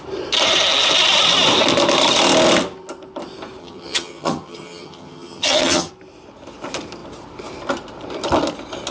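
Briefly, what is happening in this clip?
Hand ratchet on a long flexible extension turning bolts in a car's front inner fender: scattered clicks and metal taps.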